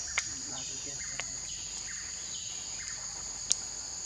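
Steady high-pitched drone of forest insects. Three short sharp clicks cut through it; the loudest comes about three-quarters of the way through.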